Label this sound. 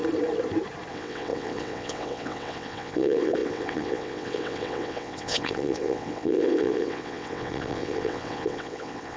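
water splashing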